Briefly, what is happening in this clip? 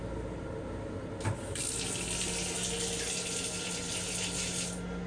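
M7 railcar toilet flushing.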